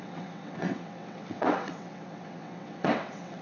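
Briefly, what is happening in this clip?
Stacked steel bar pieces handled with gloved hands and knocked against a workbench: four sharp knocks, the last two the loudest, over a steady low hum.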